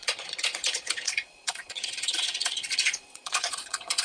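Small screws and a Phillips screwdriver clicking against a Jeep Wrangler YJ's metal headlight ring as the screws are put back in. Irregular quick clicks, with a short rasping stretch about two seconds in.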